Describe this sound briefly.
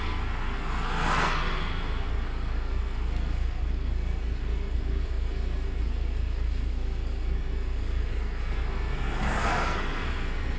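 Road traffic: vehicles passing one at a time, about seven in all, each a swelling and fading whoosh of tyre and engine noise.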